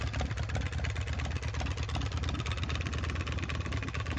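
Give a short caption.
Custom chopper's 113ci V-twin engine being started.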